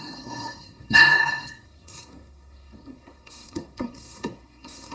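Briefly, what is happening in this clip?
Two loud, ringing metallic clanks.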